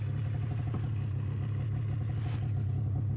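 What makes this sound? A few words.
snowmobile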